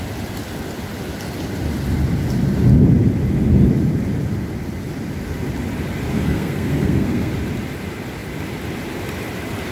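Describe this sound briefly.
Steady heavy rain hissing.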